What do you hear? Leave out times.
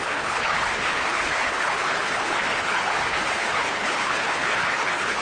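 Large concert-hall audience applauding in a steady, sustained ovation at the close of a performance.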